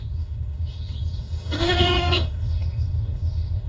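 A sheep bleating once, a single quavering call a little under a second long about two seconds in.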